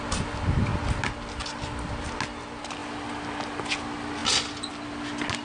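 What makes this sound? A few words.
basketball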